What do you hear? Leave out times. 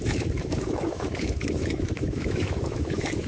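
Wind buffeting the microphone over water lapping at a small wooden outrigger boat, with irregular light clicks and rustles as a fishing handline is hauled in hand over hand.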